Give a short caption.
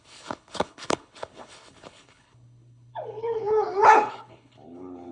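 Yellow Labrador retriever vocalising for attention: a few sharp clicks.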